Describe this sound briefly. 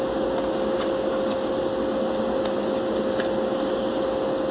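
Steady electrical hum, one held tone over a faint hiss, with a few faint ticks as tarot cards are dealt onto a cloth-covered table.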